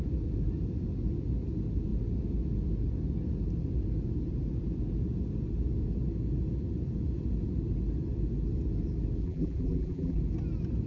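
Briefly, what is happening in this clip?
Jet airliner cabin noise in flight: a steady, loud low rumble of engines and airflow heard inside the passenger cabin.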